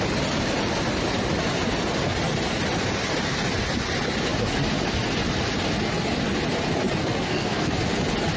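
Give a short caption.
Rushing muddy floodwater.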